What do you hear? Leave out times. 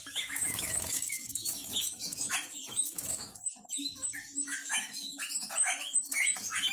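Domestic canaries in a cage making many short, high chirps and squeaks, with faint clicks and rustles.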